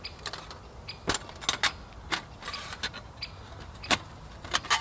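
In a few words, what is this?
hatchet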